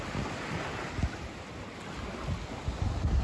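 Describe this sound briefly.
Small waves lapping on a sandy lakeshore under a steady wind.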